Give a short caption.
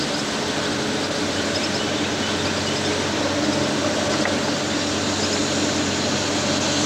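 Outdoor river ambience.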